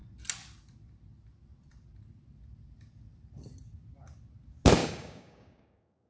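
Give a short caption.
A ceremonial rifle team firing an honor volley.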